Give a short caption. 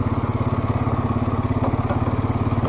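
ATV engine running steadily at low, even speed, heard close up from on board, with a constant deep hum that barely changes.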